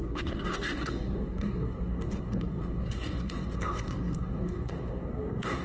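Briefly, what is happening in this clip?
Mechanic's tools at work on a diesel engine's bolts and parts.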